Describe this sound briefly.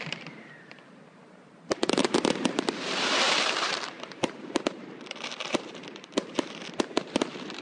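Aerial fireworks display: a rapid, continuous stream of sharp bangs and crackles from bursting shells.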